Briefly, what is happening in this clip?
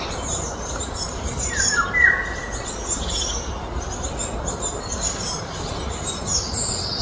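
Outdoor birdsong: several birds chirping and calling over a low steady background hum.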